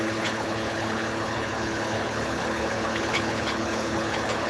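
Steady mechanical hum of a running fan-type machine with a low steady tone. A few faint light metallic clicks come about half a second in and again between three and four and a half seconds in, as an O2 sensor is turned by hand into its threaded spacer on a stainless steel exhaust mid-pipe.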